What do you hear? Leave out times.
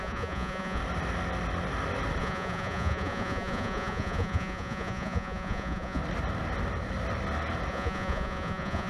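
Stock car engine running hard at racing speed, heard on board the car, loud and continuous.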